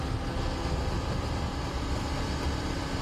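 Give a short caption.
Sport motorcycle at speed on a racetrack. The engine's pitch slowly rises and falls under heavy wind noise on a bike-mounted camera.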